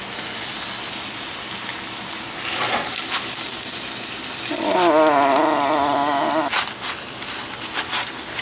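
A tortilla sizzles faintly in a cast-iron skillet while a spoon scrapes peanut butter across it. About halfway through, a drawn-out wavering call lasting about two seconds rises over it and is the loudest thing heard.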